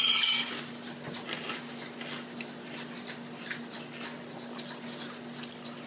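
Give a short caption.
Metal spoon clinking and scraping in a cereal bowl while eating, with small clicks throughout and three louder clinks.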